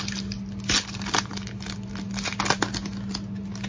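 Foil wrapper of a Panini Prestige football card pack crinkling and tearing as it is ripped open by hand, in a run of sharp crackles, the loudest about a second in.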